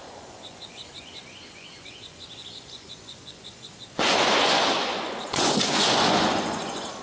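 Two shots from an Uberti Walker .44 cap-and-ball revolver firing a full 55-grain powder charge behind a round ball, about a second and a half apart, the second one louder. Each shot cracks sharply and rings off slowly over about a second.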